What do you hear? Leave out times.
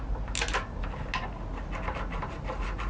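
Socket ratchet clicking in short runs of rapid ticks with pauses between, as the small bolts holding the cylinder head to the timing cover are undone.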